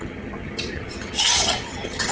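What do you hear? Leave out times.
Doritos tortilla chips being eaten.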